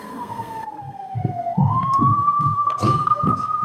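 A police-siren wail: one slow tone that dips, then rises about halfway through and holds. Under it, regular thuds of feet marching on a wooden stage.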